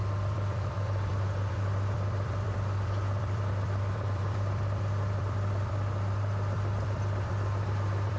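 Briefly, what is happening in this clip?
Small crawler dozer's engine running steadily at a constant speed, with a strong low hum, as the machine plows snow with its blade.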